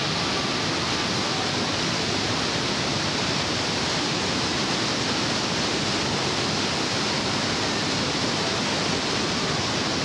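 Niagara Falls' falling water rushing in a loud, steady, unbroken wash of noise.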